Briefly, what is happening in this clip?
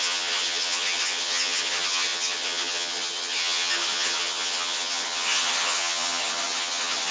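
Takoyaki batter sizzling in a cast-iron takoyaki pan while the balls are turned with metal picks, with light ticks of the picks against the iron.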